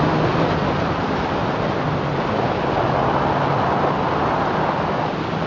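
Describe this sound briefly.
Clubmans racing car engine pulling hard on the throttle, picked up by an onboard camera and buried in heavy wind rush over the open cockpit.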